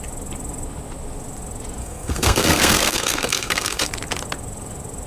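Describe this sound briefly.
Cats play-fighting on a rug.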